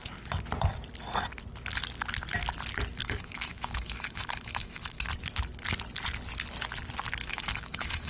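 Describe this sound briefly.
Wooden spoon stirring cooked macaroni and cheese in a glass bowl, close to the microphone: a run of irregular sticky clicks and squishes.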